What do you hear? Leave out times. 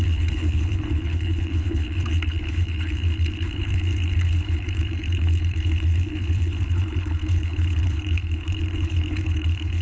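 Steady rumble of wind and tyres on gravel as a mountain bike is ridden along a trail, heard through a bike-mounted camera.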